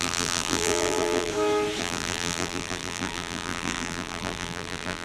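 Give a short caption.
NSWGR 35-class steam locomotive 3526 and its passenger carriages drawing away: steam exhaust and hiss over the wheels clicking on the rail joints, fading steadily as the train recedes.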